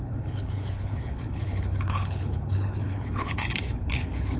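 Marker pen scratching and rubbing on sheet steel in short repeated strokes as circles are traced around a plastic circle template, over a steady low hum.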